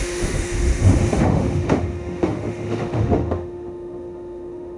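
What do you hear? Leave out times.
JR East 113 series electric train standing with a steady hum.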